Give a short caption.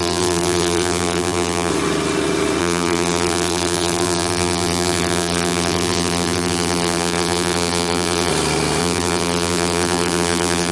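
John Deere diesel engine of a 180 kVA generator set running steadily, a loud, even engine drone that holds one pitch with no change in speed.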